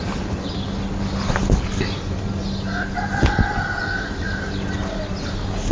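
A rooster crowing faintly, one drawn-out call about three seconds in. A few sharp knocks from leaves and branches being handled.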